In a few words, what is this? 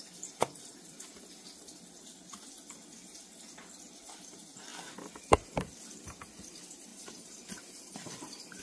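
frying oil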